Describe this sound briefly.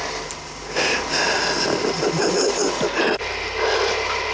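A few short, irregular vocal sounds from a woman, not words.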